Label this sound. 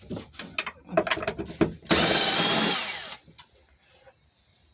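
power drill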